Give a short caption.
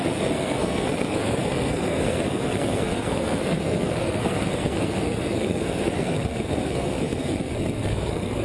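Car driving along at steady speed, heard from a camera mounted outside on the hood: a steady rush of wind over the microphone mixed with road and engine noise.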